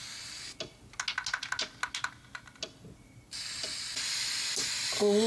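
A quick run of sharp, keyboard-like clicks, then from a little past halfway a steady high hiss of an airbrush spraying paint, with a voice coming in near the end.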